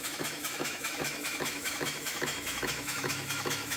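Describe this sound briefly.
Antique horizontal mill steam engine (3-inch bore, 4-inch stroke) running steadily on live steam. Its exhaust puffs in a fast, even rhythm over a constant hiss of escaping steam.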